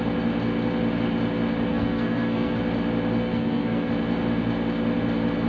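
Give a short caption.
A steady machine hum with several held tones.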